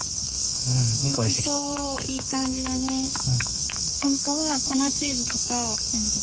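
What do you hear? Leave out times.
A steady, high-pitched chorus of insects trilling in the summer grass and trees, with the level stepping a few times.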